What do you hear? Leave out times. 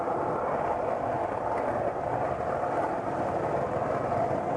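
Steady road traffic noise from buses, cars and motorbikes in heavy city traffic, heard from among the moving vehicles.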